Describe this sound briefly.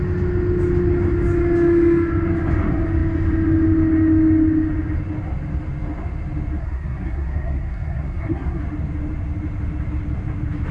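A Sotetsu 8000 series electric train with Hitachi IGBT-VVVF traction equipment, heard from inside the car while it runs: a steady rumble of wheels on rails under a low hum, with a few rail-joint clicks.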